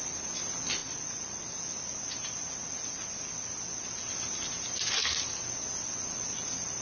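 A steady, high-pitched insect chorus. A short, sharp high chirp comes about a second in, and a brief scratchy rustle about five seconds in.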